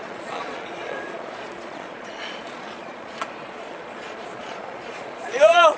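Steady outdoor background noise, then one short, loud, high-pitched dog bark near the end.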